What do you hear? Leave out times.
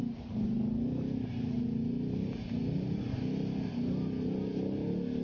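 Audi S4's 4.2-litre V8 revving hard as the car is drifted on snow, the revs climbing and falling again and again.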